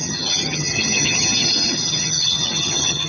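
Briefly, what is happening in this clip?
Automated laser welding machine at work: a steady hiss.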